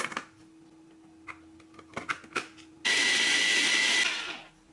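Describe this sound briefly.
Ingredients clattering into the plastic bowl of an electric mini food chopper and the lid knocking into place.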